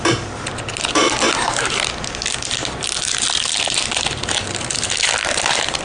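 Foil wrapper of a Pokémon trading card booster pack crinkling and tearing as it is pulled open by hand, the crackle starting about two seconds in and running until near the end.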